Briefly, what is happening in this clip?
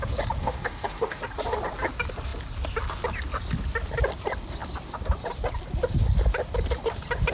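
A flock of silver Appenzeller Spitzhauben chickens clucking softly on and off as they forage.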